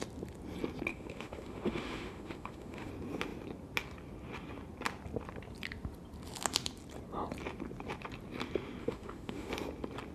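Close-miked eating sounds of a person biting into and chewing a fresh fig with cream, with many short wet clicks and smacks.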